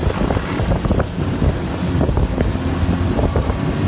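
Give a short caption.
Snowmobile engine running steadily while riding along a trail, its pitch drifting a little up and down with the throttle, with wind buffeting the microphone.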